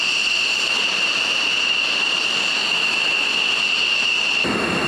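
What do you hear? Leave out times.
Saab JAS 39 Gripen fighter jet idling on the ground: a steady high-pitched turbine whine over a low rumble.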